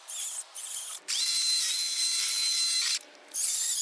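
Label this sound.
chainsaw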